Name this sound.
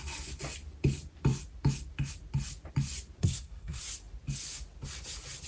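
brush on woodblock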